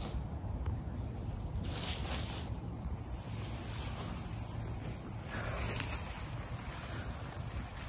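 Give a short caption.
A steady, unbroken high-pitched insect chorus of summer woodland, with short scattered rustles of hens scratching and stepping in dry leaf litter.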